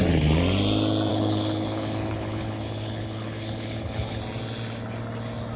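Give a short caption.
A Toyota Supra's engine runs loud and steady as the car pulls away.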